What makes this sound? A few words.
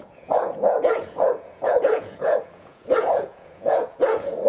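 dog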